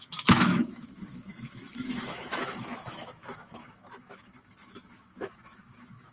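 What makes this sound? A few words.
toy train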